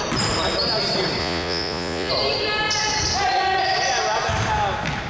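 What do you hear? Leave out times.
Basketball bouncing on a hardwood gym floor during a game, with short high sneaker squeaks and players' voices calling out.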